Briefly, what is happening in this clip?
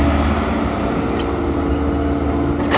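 Kobelco SK120-1 excavator's diesel engine running through a loading cycle, its low note dropping and returning as the load on the hydraulics changes.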